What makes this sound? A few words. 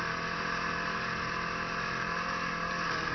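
snowmobile engine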